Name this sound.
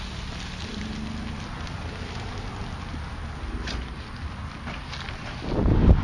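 wind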